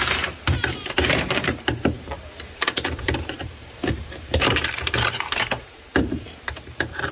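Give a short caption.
Frozen sound-deadening mat being chipped and pried off a car's sheet-metal floor pan with a hand tool, with many irregular sharp knocks, cracks and scrapes as brittle pieces break loose.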